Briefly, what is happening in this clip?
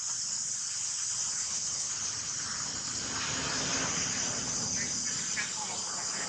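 A steady high-pitched insect chorus drones without a break.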